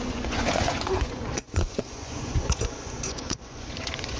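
Seibu 2000 series electric train running, heard from inside the car as a steady low rumble. Several sharp, loud knocks about two, three and three and a half seconds in break up the rumble, with brief moments where the sound nearly cuts out.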